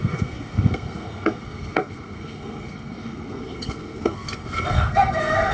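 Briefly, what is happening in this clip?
A cleaver knocks on a thick wooden chopping board: a few dull chops.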